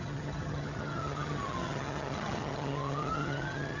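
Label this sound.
rain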